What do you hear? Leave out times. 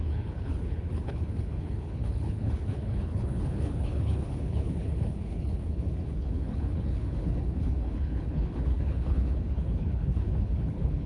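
Freight cars of a mixed freight train rolling past: tank cars, boxcars and covered hoppers, their steel wheels on the rails making a steady low rumble.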